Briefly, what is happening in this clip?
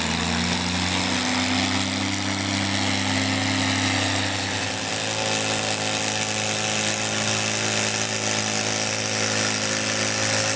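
Antique tractor engine running hard under full load while pulling a weight-transfer sled.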